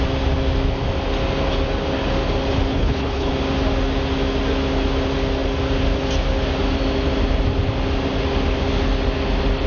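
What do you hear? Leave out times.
Two G-class diesel-electric freight locomotives rumbling as they approach at low speed: a steady engine drone with several held tones over a low rumble.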